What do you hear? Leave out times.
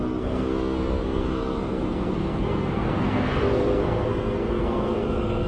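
Heavy wind rumble on the microphone while riding a road bike at speed.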